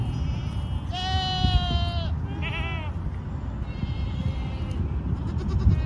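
Goats in a herd bleating: one long, steady bleat about half a second in, a shorter wavering bleat right after it, then fainter bleats from other goats.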